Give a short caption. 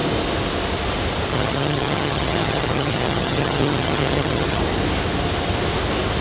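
Steady rush of propeller-churned water from a car ferry holding against its dock slip, over a constant low rumble from the ship.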